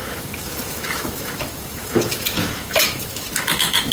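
Near quiet, with a few faint clicks and taps about two and three seconds in and a small cluster near the end; no engine is running.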